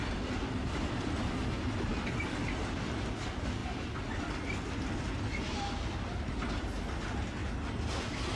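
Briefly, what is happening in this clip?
Intermodal freight train of container wagons, double-headed by electric locomotives, rolling past with a steady rumble and rattle of wheels on the rails.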